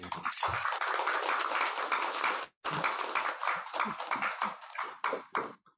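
A group of people applauding, the claps thinning out into separate claps toward the end before stopping, with a brief dropout about halfway through.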